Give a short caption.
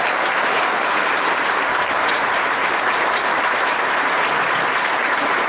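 A large audience applauding: dense, steady hand clapping that holds throughout.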